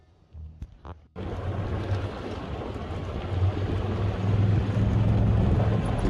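Golf cart driving along: a steady low rumble with rushing wind noise on the microphone that starts suddenly about one and a half seconds in, just after a few short clicks.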